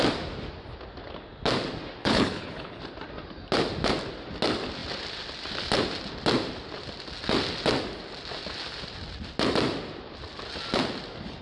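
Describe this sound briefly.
Fireworks display.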